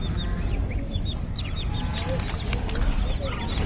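A flock of young chicks cheeping: a steady scatter of short, high peeps, several a second, overlapping one another.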